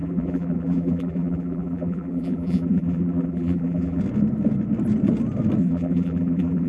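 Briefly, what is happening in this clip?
Passenger train running, heard inside the carriage: a steady low rumble with scattered faint clicks and rattles.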